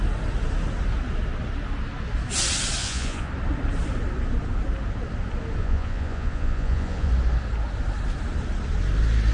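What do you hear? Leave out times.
Busy road traffic with a steady low rumble.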